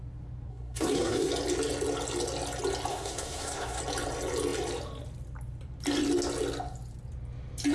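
Toilet flushing: a rush of water that lasts about four seconds, followed by two shorter bursts of the same rushing noise.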